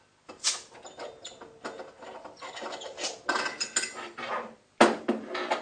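Handling of a portable oxygen cylinder and its regulator: irregular metal clinks, knocks and rattles with scraping and rustling, with a louder clatter about five seconds in.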